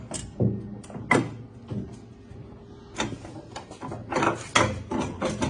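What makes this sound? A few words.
ratchet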